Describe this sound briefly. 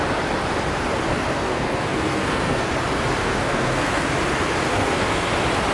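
Ocean surf washing against a rocky shore, a steady rushing noise that holds at the same level throughout.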